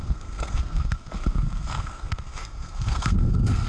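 Wind rumbling on the microphone, heavier near the end, with footsteps and two sharp clicks about a second apart.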